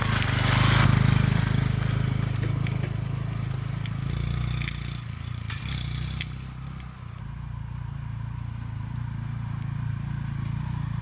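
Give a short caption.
Honda CT125 motorbike's single-cylinder four-stroke engine riding past on a gravel bush track, growing louder as it nears and fading as it goes by, with the tyres crunching over loose gravel.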